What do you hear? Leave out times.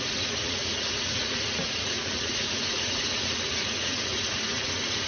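Chicken frying in hot oil in a pan: a steady sizzle.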